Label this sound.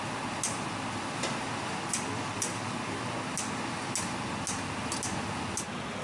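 clicks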